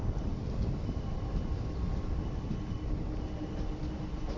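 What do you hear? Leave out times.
Passenger train coaches running on the track, heard from a coach window: a steady rumble of wheels on rails with intermittent high-pitched wheel squeal as the train rounds a curve.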